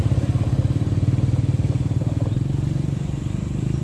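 Toyota Hilux pickup's engine pulling under load as the truck crawls up and over a rough ridge on a steep dirt climb, a low, steady engine note with a fast pulsing.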